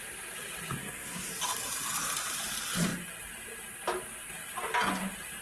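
Liquid dispensed from a bottle-top dispenser through a tube, splashing into a glass filter crucible for a second and a half or so. Two short knocks follow near the end.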